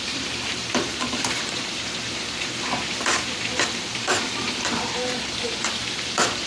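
Mac and cheese, rotini pasta with cubes of Velveeta, being stirred in a stainless steel pot, with irregular sharp clinks against the pot. Underneath is the steady sizzle of breaded chicken cutlets frying in a pan.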